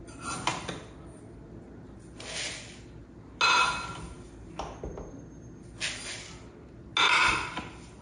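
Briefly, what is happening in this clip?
Dry rice scooped from a glass jar with a metal measuring cup and poured into a ceramic bowl, cup after cup: each pour a sharp rattling hiss of grains against the bowl.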